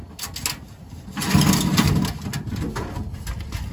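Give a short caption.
Scattered clicks and clinks of hand tools being handled while a socket is picked for the caliper bolts.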